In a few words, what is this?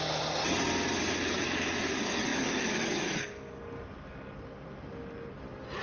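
gas torch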